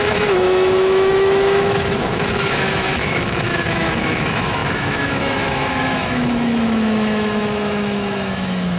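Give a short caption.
Suzuki GSX-R 750 inline-four sport-bike engine heard from on board, with wind rush.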